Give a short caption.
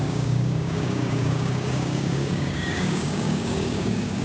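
Busy street traffic, mostly motor scooters running past at close range.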